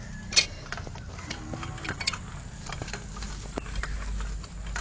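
Bicycle rattling and clicking as it rolls over bumpy grass, with a sharp click about half a second in. A low wind rumble on the microphone builds in the second half.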